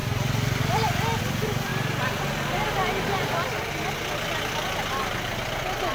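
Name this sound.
crowd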